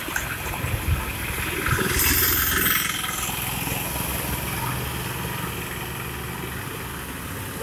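Motorcycle engine running as it rides past on a street, loudest about two to three seconds in.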